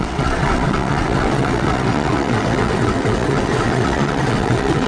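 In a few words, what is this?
diesel locomotive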